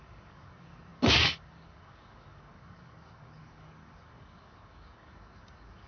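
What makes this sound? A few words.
fishing rod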